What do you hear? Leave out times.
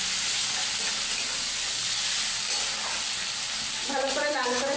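Chopped onions sizzling in hot oil in a steel kadai, being fried till browned, while a steel spatula scrapes and clinks against the pan as they are stirred.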